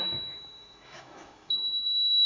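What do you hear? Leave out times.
HYSapientyia air fryer oven's control panel beeping as its temperature dial is turned.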